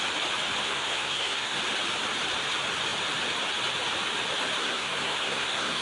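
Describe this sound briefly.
Small waterfall with a modest flow splashing down a mossy rock face, a steady rush of falling water.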